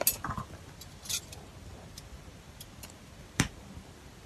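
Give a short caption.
Slime being kneaded and pressed by hand, giving irregular sharp clicks and sticky pops.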